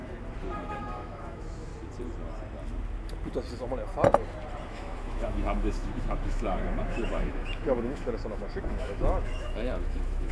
neighbourhood café, south cologne, may 30, 2008. - project: "hasenbrot - a private sound diary"